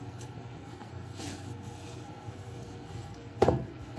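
A hand tool set down on a plastic-sheeted work table, giving one sharp knock near the end, over a steady low hum and faint rustling.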